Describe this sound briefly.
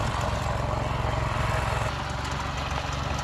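A rebuilt rice harvester's engine running steadily, with a mechanical clatter.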